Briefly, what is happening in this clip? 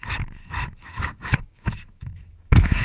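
Kayak being paddled.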